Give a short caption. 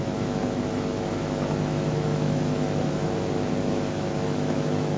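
A steady low humming drone made of several held tones over an even hiss.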